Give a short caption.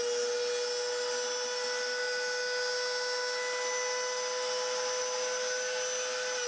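Router spindle of a Sienci Mill One desktop CNC running at a steady high-pitched whine with its bit in an aluminum sheet.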